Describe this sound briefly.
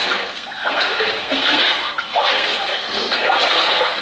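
Footsteps wading through shallow water on a mine tunnel floor, splashing and sloshing in uneven strokes.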